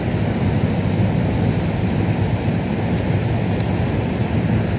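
Steady outdoor wind noise rumbling on the microphone over open water, with one faint short tick about four seconds in.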